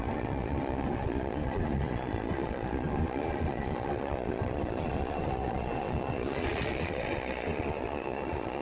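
JNR 185 series train rolling slowly along a platform: a steady low rumble of wheels on rail with a faint wheel squeal, and a short hiss about six and a half seconds in.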